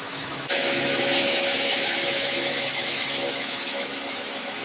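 Sandpaper rubbed by hand over the 2K primer on a steel panel in repeated back-and-forth strokes. The sanding grows louder about a second in. This is 320-grit block sanding to level the primer.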